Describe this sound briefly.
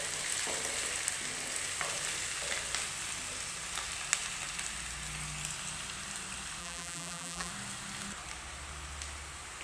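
Chopped onions sizzling in hot mustard oil in a kadai, a steady frying hiss, with a wooden spatula stirring them and clicking against the pan now and then.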